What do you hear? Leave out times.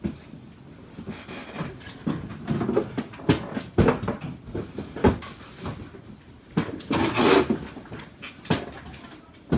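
Boxes being handled and knocked over: a run of scattered knocks and taps.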